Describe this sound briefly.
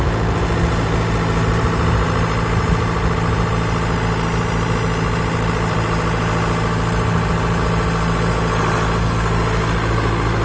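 John Deere 6420 tractor's four-cylinder diesel engine idling steadily.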